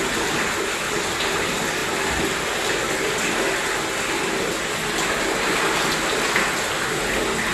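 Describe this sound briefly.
Steady rushing hiss of a gas-fired soybean steamer running under the cloth-lined drums.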